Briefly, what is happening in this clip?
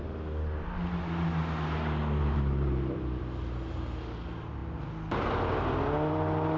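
Several cars' engines revving as they accelerate away on a street, each rev rising and falling in pitch through the gears.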